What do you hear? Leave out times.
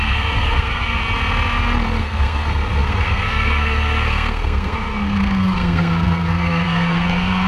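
Two-stroke 125cc shifter kart engine (TM KZ10) heard onboard, running at high revs along the straights. The engine note drops and climbs back several times as the kart slows for corners, with a low rumble of vibration and wind underneath.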